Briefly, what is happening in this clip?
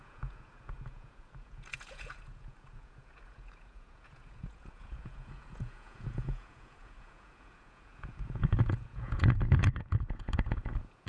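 Sea water sloshing and gurgling at the rocks.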